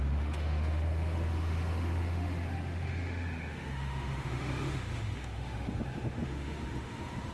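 A motor vehicle's engine running close by as a steady low drone, which drops back about three and a half seconds in. A few short knocks come about five and a half seconds in.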